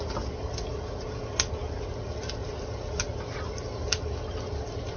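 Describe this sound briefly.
Diced onions, garlic and ginger frying gently in oil in a wok while being stirred with a spatula, a light sizzle with a few sharp ticks. A steady low hum runs underneath.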